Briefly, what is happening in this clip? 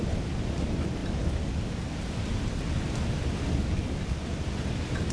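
Thunderstorm: thunder rumbling almost without a break over steady rain, with a few faint drip-like ticks.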